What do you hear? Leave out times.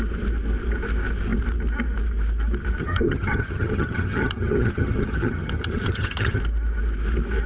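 Strong wind rumbling on the camera's microphone, with water rushing and splashing along the hull of a Melges 24 sailboat heeled over in 30-knot winds.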